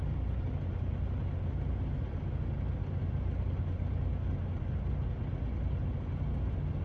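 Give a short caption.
Steady low rumble of a truck's engine and road noise heard from inside the moving cab, with a faint low throbbing underneath.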